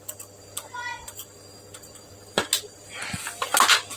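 Scattered small clicks and rustles of wires and a circuit board being handled, with the loudest cluster near the end.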